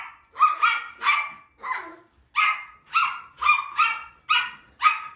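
Shetland Sheepdog puppy barking at its own reflection in a mirror: a quick run of about a dozen short, high-pitched puppy barks.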